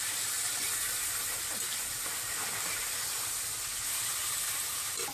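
Fish frying in hot oil, a steady loud sizzle with a couple of sharp spatter pops.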